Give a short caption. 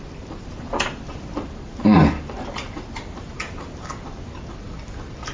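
Mouth sounds of someone eating lobster tail.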